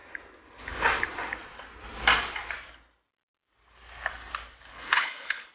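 Close rustling and scuffling, with a few sharp clicks, in two bursts of a couple of seconds each: small dogs playing and nosing against fabric right by the microphone.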